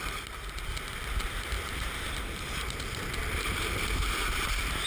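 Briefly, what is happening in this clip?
Wind buffeting a GoPro HD camera while sliding down a groomed ski slope: a steady rush with the hiss and scrape of edges on packed snow.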